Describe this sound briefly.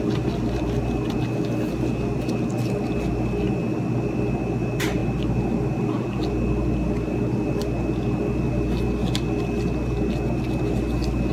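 Steady appliance hum with a thin high whine running through it, under faint crinkles and taps of plastic-gloved hands shaping dough.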